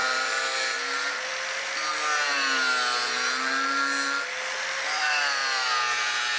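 Angle grinder cutting grooves along the fold lines of an aluminium composite cladding panel. Its motor whine sags in pitch a couple of times as the disc bites into the panel.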